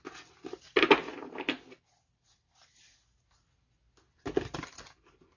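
A deck of tarot cards being shuffled by hand: papery rustling and flicking in two bursts, one through the first two seconds and another about four and a half seconds in.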